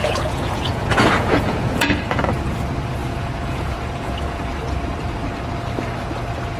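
Pond water splashing and dripping as a long-handled tool is pulled through it, loudest about one and one and a half seconds in, then settling to a steady low background noise.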